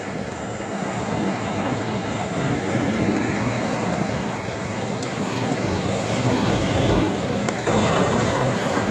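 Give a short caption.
Small waves breaking and washing up on a sandy beach.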